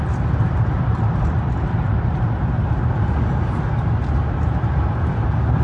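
Steady road noise inside a car driving at highway speed: a deep, even rumble of tyres and engine with a fainter rush of wind over it.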